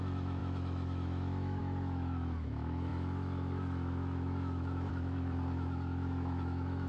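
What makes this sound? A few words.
ATV engine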